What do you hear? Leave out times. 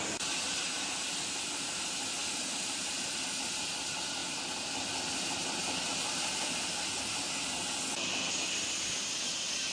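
Large vertical band saw running and cutting through a log: a loud, steady hiss of the blade in the wood, its tone changing abruptly a few times.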